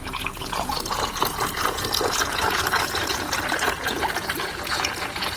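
Fizzy homemade ginger beer poured in a steady stream from a glass bottle into a glass mug of ice cubes: splashing over the ice and foaming, starting just after the opening moment.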